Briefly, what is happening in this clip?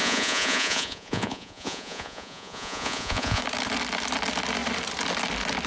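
A plastic bag crinkling and rustling as ballast is poured and shaken from it into the hollow plastic dome of a pond bottom drain.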